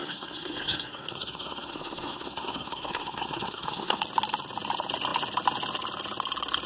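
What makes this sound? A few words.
fuel pump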